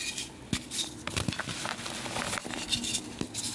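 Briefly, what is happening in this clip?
Water-soaked reformed gym chalk being crushed: irregular crumbly crackling and crunching, broken by many sharp clicks and a few louder snaps.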